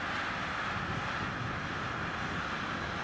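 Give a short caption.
Long intermodal freight train of container and trailer wagons rolling past at speed: a steady rush of wheels on rail.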